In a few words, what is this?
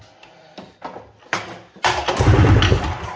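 snowmobile engine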